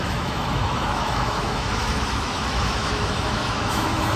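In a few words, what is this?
fireworks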